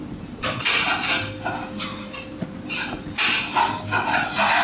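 A latex balloon being blown up by mouth: a series of hard, breathy puffs into the neck of the balloon, with short pauses for breath between them.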